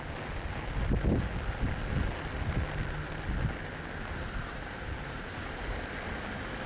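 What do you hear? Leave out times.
Steady typhoon rain and wind over a wet road.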